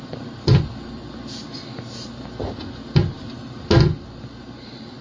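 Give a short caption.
Tabby cat purring steadily close to the microphone, a low continuous rumble.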